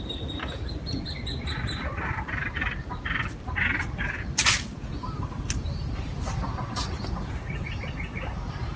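Small birds chirping and calling in the background, with a sharp click about four and a half seconds in.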